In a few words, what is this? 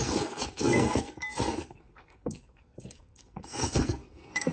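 noodle slurping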